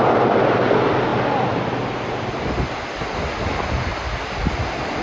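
Steady rush of the Cache la Poudre River flowing over a rocky bed, with wind gusting on the microphone. The noise fades over the first couple of seconds, then settles to a softer, even rush.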